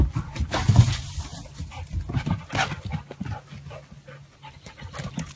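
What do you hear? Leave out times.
Dogs panting hard in quick, uneven breaths, worked up from rough play.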